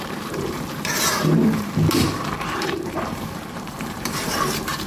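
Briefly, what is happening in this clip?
Metal spoon stirring a thick curry in a steel kadai, scraping through it with several sharp knocks of the spoon against the pan, while the curry sizzles on the heat.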